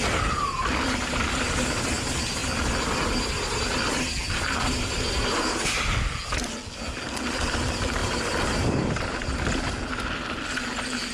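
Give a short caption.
Mountain bike riding down a dirt and gravel trail: rumbling tyre and drivetrain noise with wind rushing over the microphone.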